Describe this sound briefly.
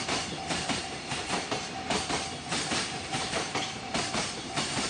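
Freight train passing at speed.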